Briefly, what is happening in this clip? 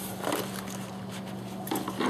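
A metal pistol being lifted out of a hard plastic case and handled.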